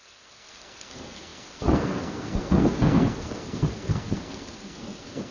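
Rain fading in, then a loud clap of thunder about two seconds in that rolls on in heavy rumbles and slowly dies away.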